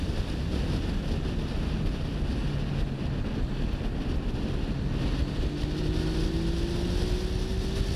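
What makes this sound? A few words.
motorcycle engine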